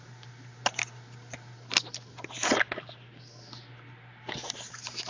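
Scattered sharp clicks, knocks and scuffs from an English Springer Spaniel puppy playing with a soccer ball, coming faster and busier near the end.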